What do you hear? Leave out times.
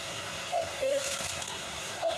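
A bird calling a two-note 'cu-coo'.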